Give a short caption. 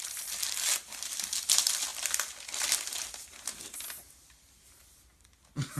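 Gift-wrapping paper being torn and crumpled by hand as a present is unwrapped.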